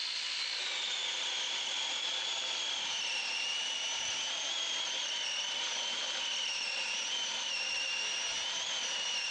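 Seesii SC8B 8-inch cordless mini chainsaw with brushless motor running and cutting wood. Its high whine drops in pitch about half a second in as the chain takes the load, wavers through the cut, and climbs again near the end.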